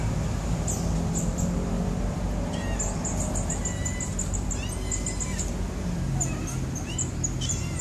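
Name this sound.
dog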